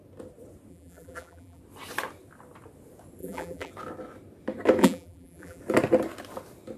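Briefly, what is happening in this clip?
Hands handling the plastic head of a Black & Decker steam mop and its microfibre cleaning pad.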